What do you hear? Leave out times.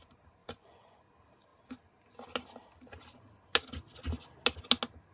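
Chef's knife cutting raw beef steak into cubes on a wooden chopping board.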